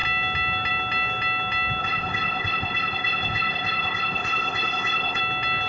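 Railroad crossing bell ringing at an active level crossing, rapid even dings a little over two a second over a steady ringing tone, with a low rumble underneath.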